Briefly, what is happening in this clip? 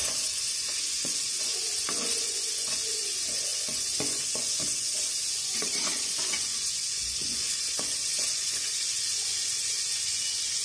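Butter sizzling in a pressure cooker with popcorn kernels, a steady hiss, while a slotted metal spatula stirs and scrapes through the kernels.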